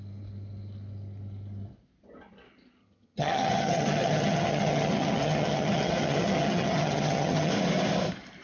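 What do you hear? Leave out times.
LG F1409TDS6 front-loading washing machine running a cotton programme.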